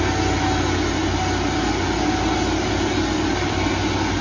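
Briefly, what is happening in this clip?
XCMG LW500FV wheel loader's diesel engine running steadily under load as the loader pushes and scoops dirt, a continuous low drone.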